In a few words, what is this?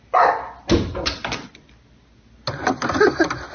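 dog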